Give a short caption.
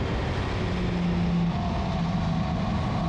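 MV Agusta Brutale 910's inline-four engine under way, its pitch climbing and dropping repeatedly as the bike accelerates and slows, over a loud, steady rushing noise.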